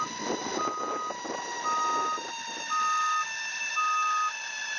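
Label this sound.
backup alarm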